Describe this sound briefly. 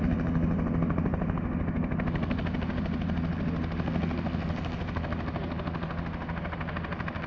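Bell 206L-4 LongRanger helicopter with its Allison 250-C30P turboshaft, hovering low with a steady rotor and engine sound.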